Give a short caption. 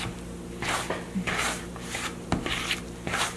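A fork stirring and scraping thick pizzelle batter in a mixing bowl, working the dry flour into the wet mixture.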